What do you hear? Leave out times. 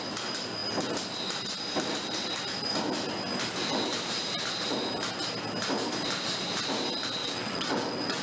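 Link label printing press running: a loud, even mechanical clatter with steady high whines and a rough repeating pulse underneath.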